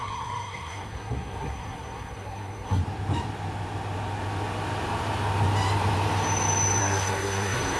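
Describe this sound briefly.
Tosa Kuroshio Railway 9640 series diesel railcar pulling into a station, its diesel engine humming steadily.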